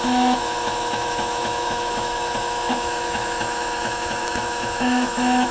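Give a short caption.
Sony 2x USB external floppy disk drive reading a disk.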